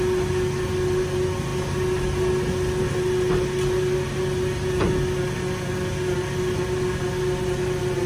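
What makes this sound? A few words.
machinery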